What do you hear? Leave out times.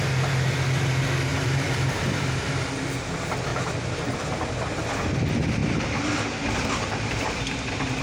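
Truck engine running steadily under constant road and cab noise, heard from inside the cab while driving.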